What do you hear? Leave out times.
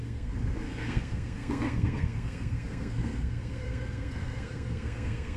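Tokyo Metro 05 series train heard from inside the car while running: a steady low rumble of the wheels on the rails and the running gear.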